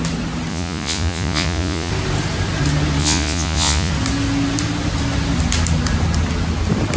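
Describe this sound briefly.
Wood fire crackling in a metal drum.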